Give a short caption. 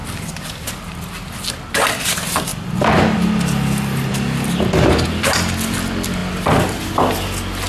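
Knife cutting pineapple and knocking against a cutting board.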